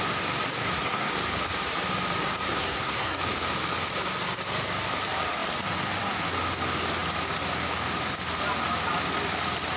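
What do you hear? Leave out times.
Heavy rain pouring onto a flooded street: a dense, steady hiss of drops splashing into the running floodwater.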